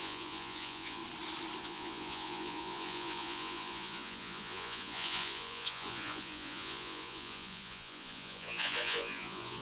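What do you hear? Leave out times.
Amazon rainforest insect chorus.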